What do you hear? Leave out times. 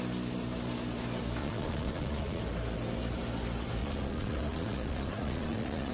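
Tractor-driven silage blower running with a steady drone.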